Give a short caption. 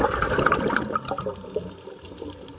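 Scuba diver breathing through a regulator underwater.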